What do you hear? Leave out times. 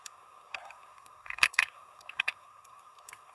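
Small metallic clicks, ticks and scrapes of needle-nose pliers and fingers working the mounting screws of a Darlington power pack loose from an amplifier's aluminium heatsink.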